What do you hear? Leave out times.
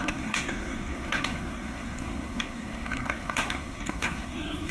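Scattered sharp clicks of a USB cable's plugs being pushed into a laptop port and into an external DVD writer.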